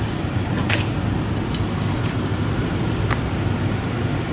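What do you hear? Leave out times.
Steady low roar of glass-studio furnaces and burners.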